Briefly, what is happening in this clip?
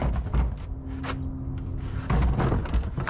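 Hard plastic Milwaukee Packout tool cases knocking and clicking as one is handled, set down and locked onto another.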